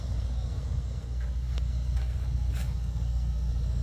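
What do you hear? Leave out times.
Toyota 105 Series LandCruiser crawling slowly over a rutted dirt track in low range, its engine a low rumble that grows steadily louder as it approaches.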